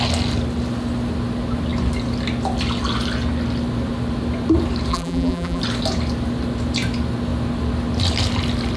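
Chicken broth pouring from a measuring cup into a plastic container and dripping, with a few light clinks of kitchen utensils, the loudest about four and a half seconds in. A steady low hum runs underneath.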